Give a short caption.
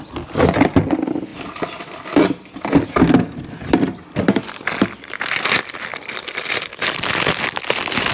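Plastic Cup-A-Water poultry drinker being handled and assembled.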